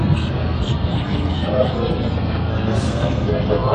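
Outdoor background noise with a few short, curved bird-like calls in the middle and a rising call near the end, over faint distant voices.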